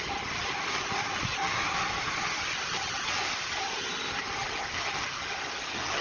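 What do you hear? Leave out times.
Angle grinder fitted with a sanding drum, running steadily as it sands the rim of a wooden vase: a constant high hiss of abrasive on wood over a faint steady motor tone.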